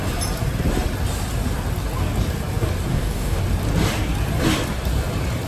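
Passenger train rolling slowly into a station, heard from an open coach doorway: a steady low rumble and rush of noise, with two faint clicks about three and a half and four and a half seconds in.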